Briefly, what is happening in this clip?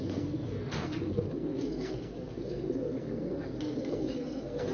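A loft of fancy pigeons cooing continuously, many birds' coos overlapping into a steady burbling chorus, with a few scattered clicks.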